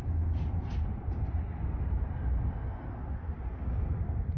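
Detroit Diesel 8V-71 two-stroke diesel of a 1964 GM PD-4106 bus idling steadily, warmed up to operating temperature, with a low rumble. A couple of sharp clicks come about half a second to a second in.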